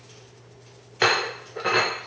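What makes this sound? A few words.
knock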